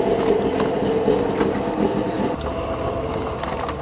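Car engine idling steadily, with a few light clicks on top.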